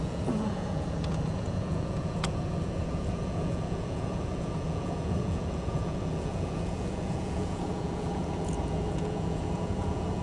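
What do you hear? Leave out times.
Steady road and engine noise of a moving car, heard from inside the cabin: an even, unbroken rumble.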